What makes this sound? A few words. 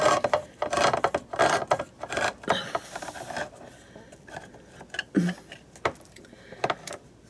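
tin can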